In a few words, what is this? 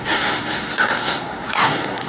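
rustling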